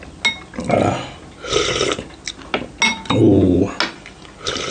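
A metal spoon clinks twice against a glass bowl of bone broth, with slurping sips of the broth from the spoon and a short low grunt from the eater between them.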